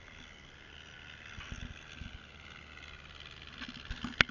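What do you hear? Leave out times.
Small propeller aircraft flying overhead, its engine a steady drone that falls slightly in pitch.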